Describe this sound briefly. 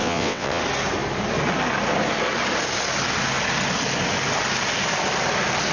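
Fire hoses spraying water streams, a loud steady rushing hiss, over the steady hum of fire apparatus engines running.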